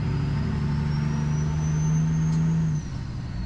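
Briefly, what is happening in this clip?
2008 Kenworth W900L diesel tractor pulling a loaded trailer, heard from the cab as it accelerates up through the gears. The engine note climbs and drops back at each of several upshifts, and a high turbo whistle rises with each gear and falls away at each shift.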